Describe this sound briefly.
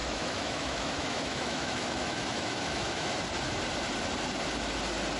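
A river in flood, its fast, churning brown water rushing past in a steady, even noise. The river is overflowing its banks after hours of torrential rain.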